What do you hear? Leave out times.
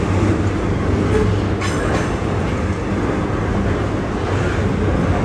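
Double-stack container freight train running: a steady low diesel locomotive rumble with a few faint clanks from the wagons.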